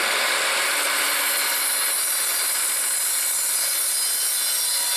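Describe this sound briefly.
Evolution R255SMS 10-inch sliding mitre saw.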